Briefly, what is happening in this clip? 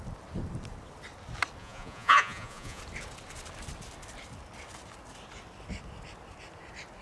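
Dogs barking at play.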